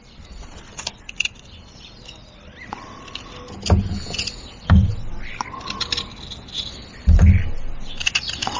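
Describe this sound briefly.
Carving knife cutting and scraping bark off a stick in short, scattered strokes.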